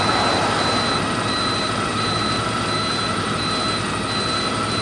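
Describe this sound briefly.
Interior noise of a PAZ 320414-14 city bus on the move: steady engine drone and road noise, swelling a little a few times as it pulls away or speeds up.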